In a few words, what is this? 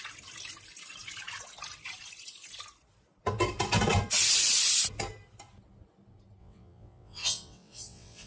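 liquid pouring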